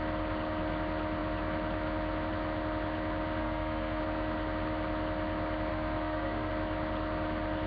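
Steady electrical hum with several fixed tones over an even hiss: the background noise of a webcam's built-in microphone. No other sound stands out.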